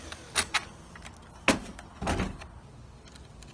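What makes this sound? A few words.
electric drill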